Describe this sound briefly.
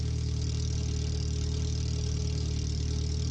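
Car engine idling with only a header fitted and no exhaust beyond it, so it runs loud and open.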